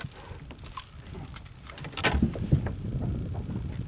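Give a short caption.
Clicks, knocks and rattles of a largemouth bass being landed and handled in a boat.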